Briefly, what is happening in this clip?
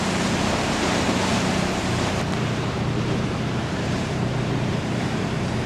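A cruise boat's engine droning steadily under wind buffeting the microphone and water rushing past the hull.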